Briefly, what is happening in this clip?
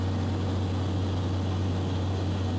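Steady drone of a light propeller aircraft's engine and propeller heard inside the cabin in cruise: a strong low hum with a few steady higher tones over it, unchanging throughout.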